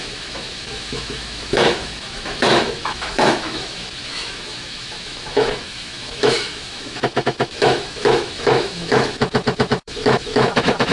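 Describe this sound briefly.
Knife chopping through raw potato onto a cutting board.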